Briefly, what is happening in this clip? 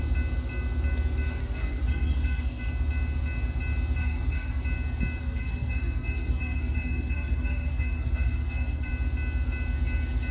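An approaching diesel-hauled BNSF coal train, its locomotives giving a steady deep rumble.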